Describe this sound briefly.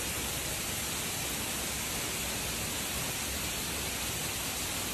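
Steady, even rushing of a waterfall, a constant hiss of falling water with no let-up.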